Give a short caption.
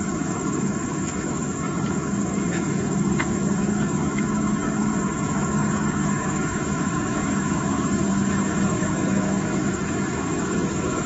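Night insects chirring in a steady high-pitched drone, over a steady low hum.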